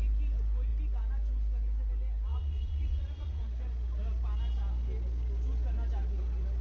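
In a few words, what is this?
voices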